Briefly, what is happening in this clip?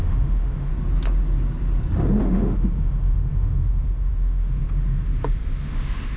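Steady low rumble of a car's engine and tyres on a wet road, heard from inside the cabin.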